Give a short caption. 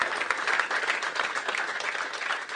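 A roomful of people clapping and applauding steadily.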